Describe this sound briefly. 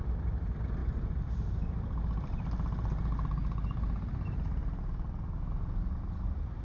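Bus on the move: steady engine and road noise that holds at an even level.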